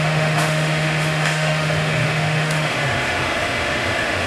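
Steady mechanical hum of a servo-hydraulic loading rig running a fatigue test on a concrete girder. A low steady tone in the hum stops about three seconds in, and a few faint sharp ticks sound during the first three seconds.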